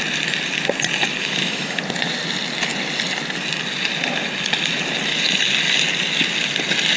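Chicken wings sizzling in oil in a small pan over a campfire, a steady hiss with small crackles from the fire. A couple of sharp clicks about half a second in.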